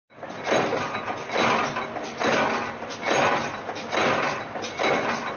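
Mechanical power press running continuously through a progressive die, with its crank-driven mechanical roll feeder advancing the strip: a loud metallic clank on each stroke, about one every 0.85 s, each dying away in a rattle.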